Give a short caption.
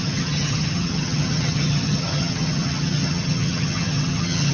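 Steady low mechanical rumble, like a vehicle engine running, with a faint high steady whine above it.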